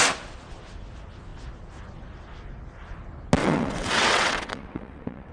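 A large firework rocket's launch rush dies away just after the start. About three and a half seconds in, its shell bursts with a sharp bang, followed by about a second of hissing crackle from the effect.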